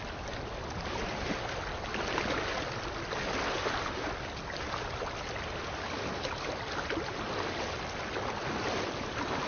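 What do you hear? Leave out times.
Flowing water like a stream.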